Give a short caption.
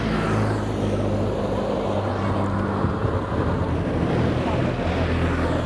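Police escort motorcycles running as they pass along the street, in a steady loud street din with voices from the roadside crowd.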